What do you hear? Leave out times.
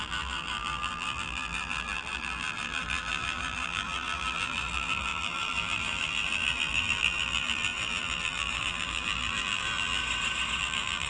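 HO scale model freight train running slowly along the track: a thin, wavering whine with fast, fine clicking from the wheels, growing louder as the locomotive comes closer.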